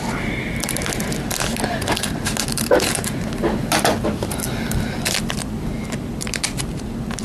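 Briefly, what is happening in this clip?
Foil Pokémon booster pack wrapper crinkling and crackling in the hands as it is torn open, in a run of irregular crackles.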